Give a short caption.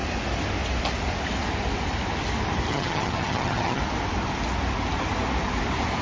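Steady city road traffic: a low, continuous rumble of cars driving past on the road.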